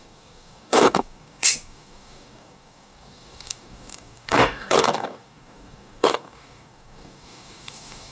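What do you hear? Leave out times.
A series of about a dozen sharp knocks and clacks at uneven intervals, hard objects striking or being set down, each one short with a brief ringing tail, two or three coming close together in pairs.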